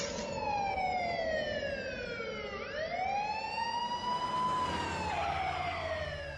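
Emergency vehicle siren wailing in one slow cycle: the pitch falls, rises, then falls again over about six seconds. A loud rushing noise from the crash cuts off about half a second in.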